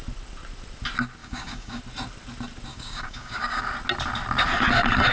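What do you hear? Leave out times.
Irregular clicks, knocks and scrapes of handling.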